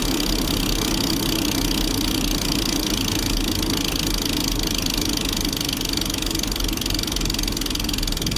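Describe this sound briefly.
Mountain bike coasting on asphalt on Continental Race King tyres with no pedalling: steady tyre rolling noise and the rear hub's freewheel buzzing, slowly fading as the bike loses speed.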